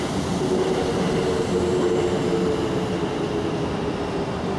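Steady rumble of a passing vehicle, with two close steady humming tones that come in about half a second in, are loudest soon after, and fade near the end.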